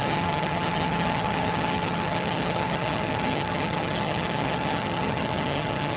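Steady machine hum with an even hiss and a faint constant high whine.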